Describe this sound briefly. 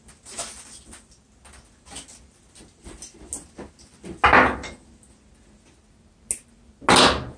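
Volkl Cyclone tennis string being threaded and pulled through a racquet's grommet holes: faint scattered rustles and clicks of handling.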